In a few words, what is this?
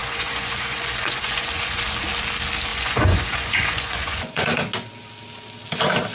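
frying pan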